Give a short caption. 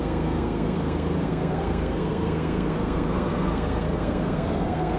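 Racing kart engine running hard, its note rising and falling with the revs.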